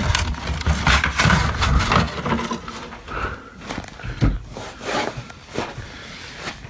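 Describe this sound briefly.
Plastic smoke detector being gripped, twisted and pulled off its ceiling mounting base.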